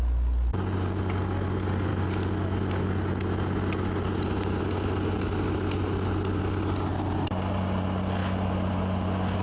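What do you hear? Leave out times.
Diesel engines of a Volvo asphalt paver and the dump truck feeding it running steadily at a constant pitch.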